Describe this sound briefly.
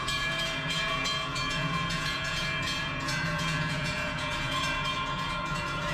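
Many large cowbells on a herd of walking cows, swinging and clanging constantly so that their tones overlap into one continuous ringing.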